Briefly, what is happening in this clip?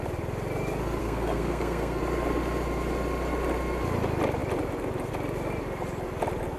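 Motorcycle engine running while riding over a rough, muddy dirt road, with frequent short knocks from the bumps.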